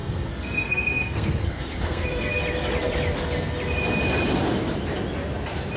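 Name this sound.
freight train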